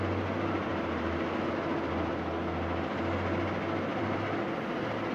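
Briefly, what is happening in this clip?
Steady din of heavy quarry machinery: a mobile crushing and screening plant running with conveyors and a CAT wheel loader's diesel engine, holding a steady hum.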